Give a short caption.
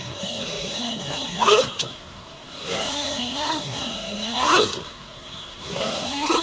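FPV quadcopter's brushless motors whining as it flies. The pitch swings up and down with the throttle, with several sharp rising punches that are the loudest moments.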